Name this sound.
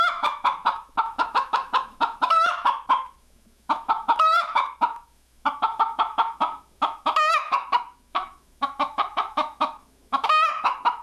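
chicken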